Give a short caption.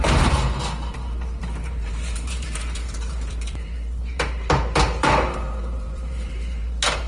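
Scattered metal clunks and clicks as a stainless steel wall oven's door is handled and a screwdriver is worked at its frame, in short clusters of knocks with pauses between, over a steady low hum.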